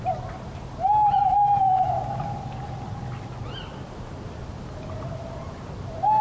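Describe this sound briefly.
Owl hooting.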